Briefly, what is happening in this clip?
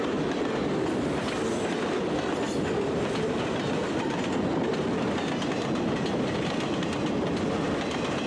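Freight cars of a long mixed train rolling past close by: a loud, steady rumble and rattle of steel wheels on the rails, with clickety-clack from the passing wheel sets. The cars are tank cars, lumber-laden centerbeam flatcars and empty woodchip gondolas.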